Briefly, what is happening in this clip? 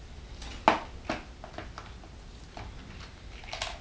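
A plastic assortment box of heat-shrink tubing being handled in gloved hands: scattered light clicks and rattles of the plastic case and loose tubes.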